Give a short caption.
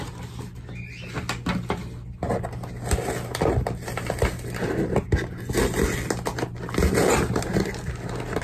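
Paper packing and a cardboard shipping box rustling and crinkling as hands dig through the box and lift out its contents, with sharp crackles here and there.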